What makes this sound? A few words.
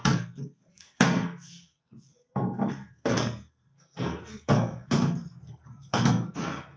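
bottle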